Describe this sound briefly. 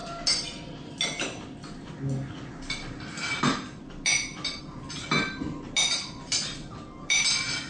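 Chopsticks and tableware clinking against ceramic bowls and plates during a meal.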